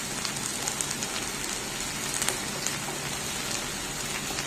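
Thin-cut potato sticks frying in a spoonful of oil in a pan: a steady sizzle with small crackles and pops.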